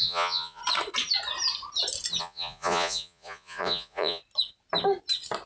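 Chickens clucking in short, irregular calls.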